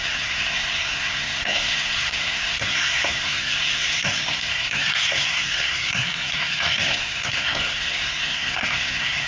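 Broccoli and cauliflower sizzling in a non-stick wok while being stir-fried with a plastic spatula, which knocks and scrapes against the pan at irregular intervals over the steady hiss.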